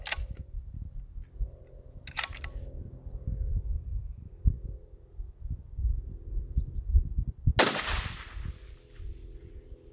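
A single shot from a muzzle-braked bolt-action rifle about seven and a half seconds in: a sharp blast with a long echoing tail. Two short rattling clicks come earlier, near the start and about two seconds in, over a low rumble that runs throughout.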